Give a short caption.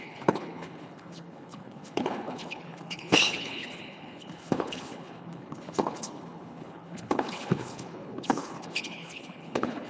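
Tennis rally on an indoor hard court.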